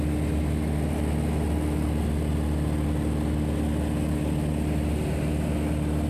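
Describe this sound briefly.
Light propeller aircraft's piston engine running steadily in flight, a constant loud drone with several even low tones.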